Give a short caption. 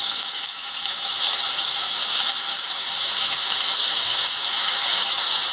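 Pieces of katla fish sizzling and crackling in hot mustard oil in a kadai.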